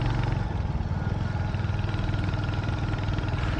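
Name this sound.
motorcycle engine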